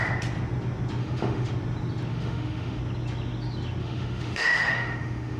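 Baseball bat hitting pitched balls twice, about four and a half seconds apart, each hit a sharp crack followed by a short ringing ping, over a steady low hum; a fainter knock comes about one and a half seconds in.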